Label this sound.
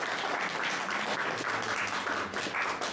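applause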